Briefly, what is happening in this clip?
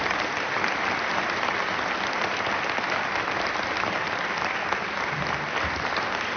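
Concert audience applauding steadily, a dense mass of handclaps.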